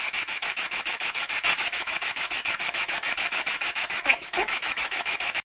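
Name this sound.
recorder hiss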